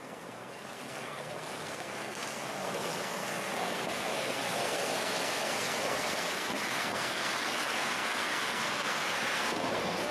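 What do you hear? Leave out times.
Road traffic on a slushy, snow-covered street.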